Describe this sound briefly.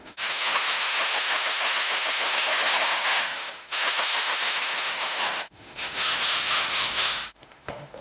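Sandpaper rubbed by hand over a stretched, glued canvas, sanding its surface smooth before priming. It comes in three runs of quick back-and-forth strokes.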